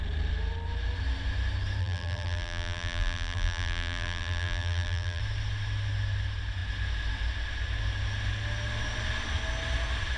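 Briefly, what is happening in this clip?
Polaris Slingshot's engine pulling under acceleration.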